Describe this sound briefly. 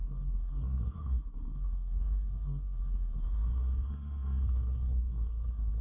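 Dirt bike's single-cylinder engine running under way.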